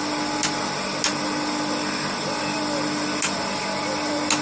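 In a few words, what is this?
rotary switch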